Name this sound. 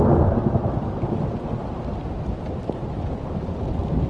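rumble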